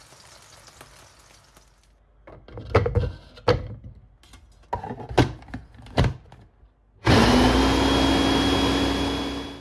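Hard plastic clunks and clicks as a blender's blade assembly is fitted and twisted onto the jar. Then the blender motor runs loud and steady for about two and a half seconds, its pitch rising briefly as it spins up, and stops.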